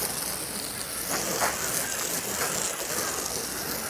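Garden hose nozzle spraying water onto a rubber RV roof, a steady hiss, rinsing off the roof cleaner.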